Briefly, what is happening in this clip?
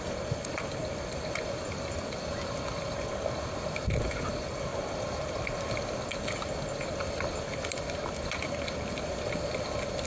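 Underwater ambience heard through a camera's waterproof housing.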